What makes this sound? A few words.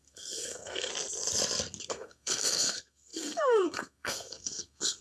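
LEGO bricks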